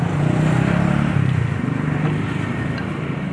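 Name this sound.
vehicle engine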